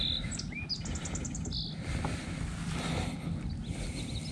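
Small birds calling: short high chirps, a brief rising whistle and a quick trill in the first second and a half, with more chirping later, over a faint, steady low rumble.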